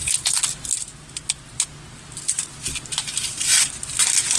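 Small plastic bags of Japanese seed beads being handled, with irregular crinkling and rustling in short clusters, densest near the start and again near the end.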